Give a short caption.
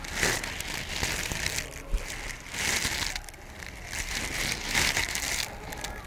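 Soft, irregular rustling and crinkling noises coming in uneven bursts.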